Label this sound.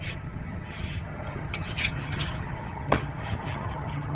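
paintbrush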